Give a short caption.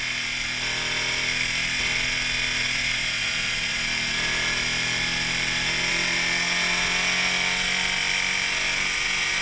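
Porsche Cayman race car's engine at racing speed, the revs climbing and falling repeatedly with several sudden pitch changes as it shifts through the gears.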